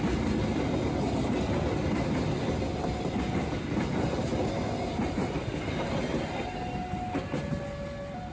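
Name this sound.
train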